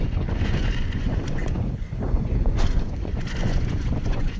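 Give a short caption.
Wind buffeting the camera microphone while a Transition TR500 downhill mountain bike runs fast down a dirt trail, tyres rolling over dirt and gravel. Frequent short knocks and rattles come through as the bike hits bumps.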